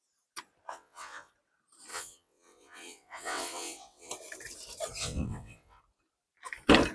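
Camping gear being handled: irregular rustling, scraping and rubbing, with a loud knock about six and a half seconds in.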